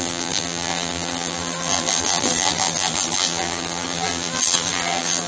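Knife cutting through a rooster's neck to take off the head: a run of small clicks and scraping ticks, with one sharper click about four and a half seconds in.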